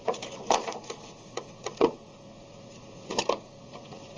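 Irregular light clicks and knocks of plastic and metal parts as the scanner rail is worked into its seat inside a Sharp AL copier, over a steady low hum. The sharpest ticks come about two seconds in, with a quick pair about three and a half seconds in.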